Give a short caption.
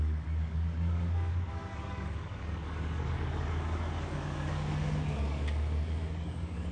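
Semi-truck tractors' diesel engines rumbling as the rigs roll past one after another, with short horn toots now and then.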